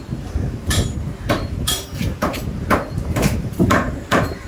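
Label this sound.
meat chopping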